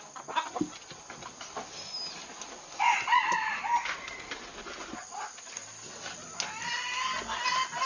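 Chickens calling: a short call about halfway through, then a rooster crowing in one long call near the end.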